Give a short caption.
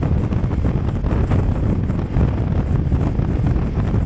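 Steady wind rush on the microphone of a BMW F 850 GS motorcycle being ridden, with engine and road noise underneath.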